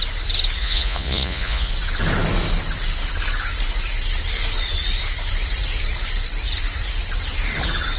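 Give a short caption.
Jungle insects, crickets or cicadas, keep up a steady high-pitched drone over a strong low rumble.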